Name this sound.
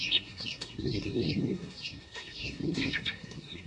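chicken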